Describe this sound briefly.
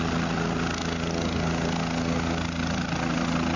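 Light helicopter running steadily with its rotor turning: a continuous, even engine-and-rotor sound with a steady low hum.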